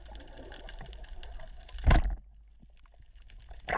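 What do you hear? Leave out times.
Muffled underwater water noise picked up through an action camera's waterproof housing during a spearfishing dive, with scattered clicks and knocks.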